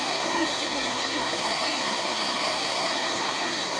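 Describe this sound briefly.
Small electric belt sander switched on.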